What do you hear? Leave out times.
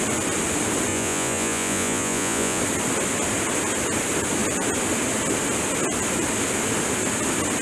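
Small cascade on a mountain trout stream pouring into a plunge pool: a steady rush of falling water.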